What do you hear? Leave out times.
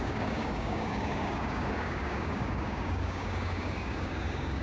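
Road traffic running along a street, an even rush of passing cars over a low rumble.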